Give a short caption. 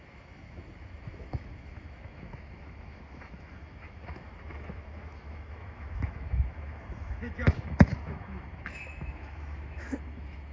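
Football being kicked on an artificial-turf pitch: scattered thuds of boot on ball.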